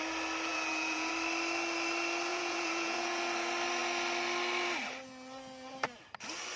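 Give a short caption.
Radio-controlled Huina toy excavator's small electric motors whining as the boom, arm and bucket move, the pitch dipping and shifting each time a motion starts, stops or changes.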